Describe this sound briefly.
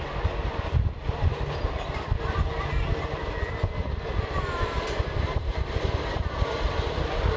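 Pier-2 miniature ride-on train running on its track: a continuous low rumble of the wheels on the rails.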